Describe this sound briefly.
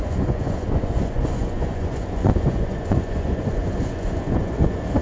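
A motorcycle riding along a concrete road: steady engine and tyre rumble, with wind on the microphone.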